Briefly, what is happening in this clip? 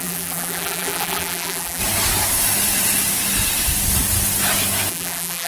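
Water spraying from the jets of a garden-hose-fed PVC undercarriage-washer wand onto wet pavement and the underside of an SUV.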